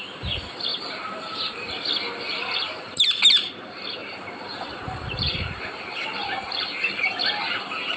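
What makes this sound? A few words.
parakeet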